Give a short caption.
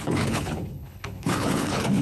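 Fabric grass-catcher bag of a push mower being worked off its metal frame by hand: irregular rubbing and scraping of cloth on the frame, with a few dull knocks.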